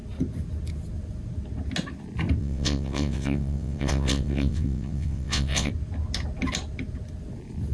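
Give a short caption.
Plastic toy pieces and packaging being handled.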